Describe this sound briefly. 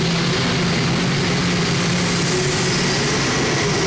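Gas-turbine-powered modified pulling tractor running flat out with a loud, steady high turbine whine.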